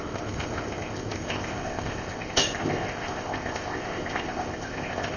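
A pot of stew simmering and bubbling on a gas stove, a steady low bubbling. About two and a half seconds in comes one sharp clink of the metal ladle against the pot.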